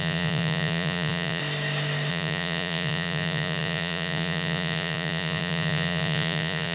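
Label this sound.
hum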